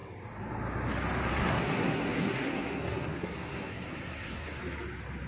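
A motor vehicle passing close by on the road, its engine and tyre noise swelling about half a second in and fading away near the end.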